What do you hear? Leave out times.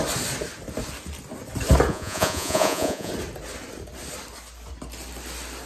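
A cardboard shipping box being opened and rummaged through: rustling and scraping of cardboard and packaging.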